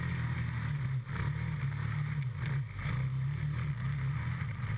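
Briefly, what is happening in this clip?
ATV engine running under load on a muddy, snowy trail, its engine speed rising and falling as it pulls through the terrain.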